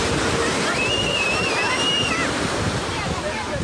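Ocean surf breaking and washing up a sandy beach in a steady rush. About a second in, a person gives one long high-pitched call that lasts over a second.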